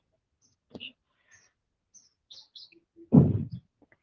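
Small birds chirping in short, high, scattered calls in the background, with a brief louder voice sound a little over three seconds in.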